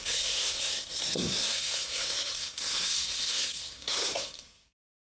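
Packaging rustling and crinkling as the controller is lifted out of a cardboard shipping box, with one knock about one and a half seconds in. The sound cuts off suddenly near the end into dead silence.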